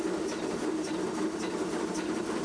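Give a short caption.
Oil-fired Shay geared steam locomotive (Westside Lumber No. 12) working, heard inside its cab: a steady, even din with a fast, regular beat of light clicks running through it.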